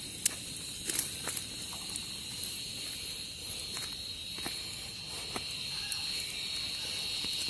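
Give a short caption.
Dusk insect chorus: a steady, high, continuous chirring drone.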